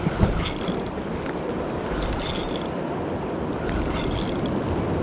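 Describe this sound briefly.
Small sea waves washing over a rocky shoreline, with wind on the microphone.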